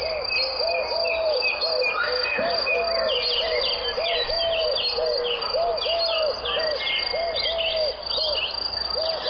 Relaxing-garden-sounds
relaxed, relax, garden